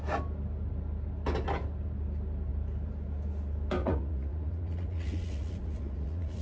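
Kitchen clatter of a skillet being knocked and moved off an electric coil burner: three separate clanks, the loudest about three and a half seconds in, over a steady low hum.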